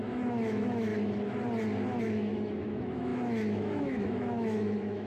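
Race car engines on the circuit, loud and continuous, their pitch falling again and again about every half second over a steady lower hum.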